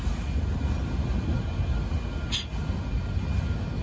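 Union Pacific autorack freight cars rolling past, a steady low rumble of steel wheels on rail, with a short high-pitched screech about two and a half seconds in.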